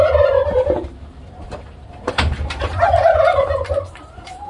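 Laying hens calling: two drawn-out, wavering calls about two seconds apart, with scattered sharp knocks between them.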